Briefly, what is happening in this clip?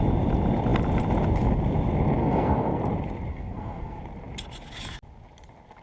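Wind buffeting a helmet-mounted camera's microphone, mixed with the rolling rumble of a mountain bike descending a dirt forest trail.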